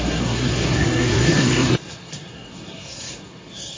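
A steady motor rumble with a low hum grows slightly louder, then cuts off abruptly about two seconds in. After that come faint scrapes and ticks of a small knife peeling the papery skin off a red onion.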